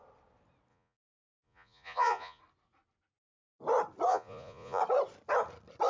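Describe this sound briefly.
Dog barking in quick runs of two to four sharp barks with short pauses between.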